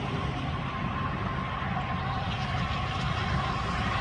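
Steady low rumble of distant road traffic, with a faint steady whine above it.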